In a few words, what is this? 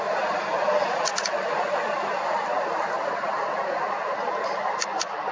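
traffic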